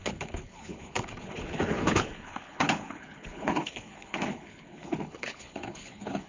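Skatepark sounds: sharp clacks and knocks of skateboards on concrete and the ramp's coping, repeated irregularly, with people's voices in between.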